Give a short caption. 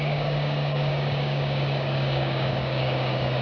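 Mitsubishi 4G63T turbocharged four-cylinder engine running at steady raised revs, heard right at the open, mesh-screened inlet of its big turbo.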